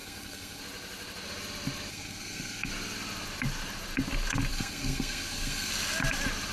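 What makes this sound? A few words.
motorcycle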